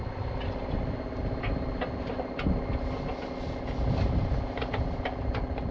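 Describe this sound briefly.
Sharp plastic clicks and knocks as a truck cab's front corner panel is pressed into place.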